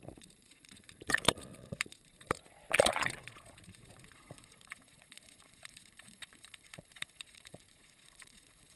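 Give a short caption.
Water sloshing and gurgling.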